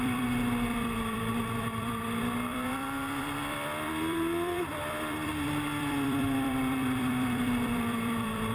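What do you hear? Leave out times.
Sport motorcycle engine at full track pace, heard from on board.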